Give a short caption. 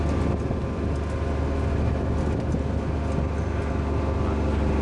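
Engine of a small open utility vehicle running steadily as it drives along a dirt track.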